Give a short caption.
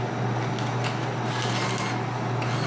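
Steady electrical hum with a few light clicks and taps as paper bills are fed into a laundry card machine's bill slot.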